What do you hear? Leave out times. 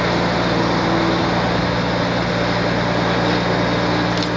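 An engine running steadily at constant speed, giving an even low drone, with a couple of faint clicks.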